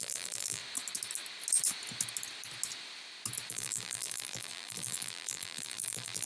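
Quick typing on a computer keyboard, a fast uneven run of key clicks with a pause of about a second near the middle.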